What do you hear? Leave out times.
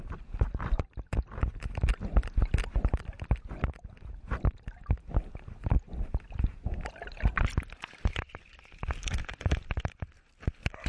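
Water sloshing and gurgling around a GoPro strapped to a swimming dog, with a dense, irregular run of knocks and rattles from the camera mount as the dog moves.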